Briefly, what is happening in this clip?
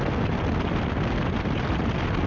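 Steady wind rush buffeting a camera microphone mounted outside a Chevrolet Camaro beside its wheel, mixed with tyre and road roar, at about 70 to 80 mph on a paved oval.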